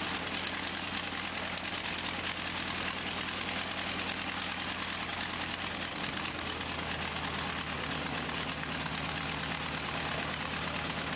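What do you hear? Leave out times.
B-25 Mitchell's Wright R-2600 twin-row radial engine just after start.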